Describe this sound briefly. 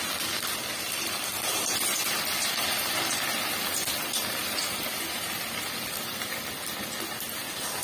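Ulundu vadai (urad dal fritters) deep-frying in hot oil in a steel kadai: a steady sizzle with scattered small pops that slowly eases.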